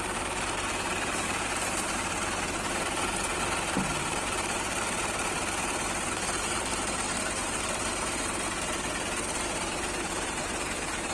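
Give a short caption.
Diesel tractor engine running steadily at idle.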